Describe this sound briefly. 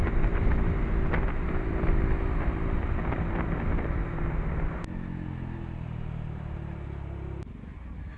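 KTM Duke 200's single-cylinder engine running as the bike is ridden.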